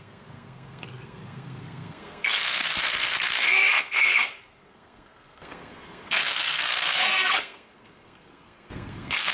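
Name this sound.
power tool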